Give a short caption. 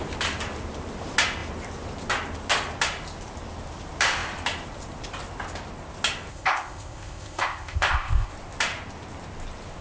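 Gusty wind around an old wooden barn, rumbling on the microphone, with irregular sharp knocks and clicks throughout.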